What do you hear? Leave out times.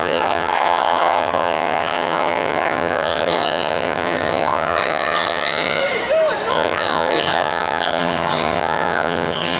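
Live basketball game play in an echoing gym: a basketball bouncing on the hardwood, sneakers squeaking and players and spectators calling out, loud and continuous.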